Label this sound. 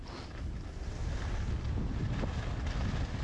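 wind noise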